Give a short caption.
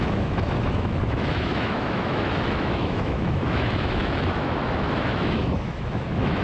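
Wind buffeting a GoPro Hero 7 Black's built-in microphone at riding speed.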